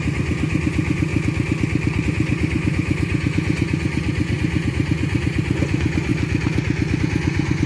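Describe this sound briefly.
A small engine running steadily at a constant speed, with an even, rapid beat.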